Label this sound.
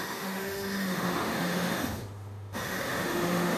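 immersion blender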